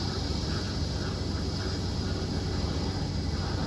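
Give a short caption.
Airbus A319 jet engines running steadily as the airliner taxis, a constant low rumble with a whine above it.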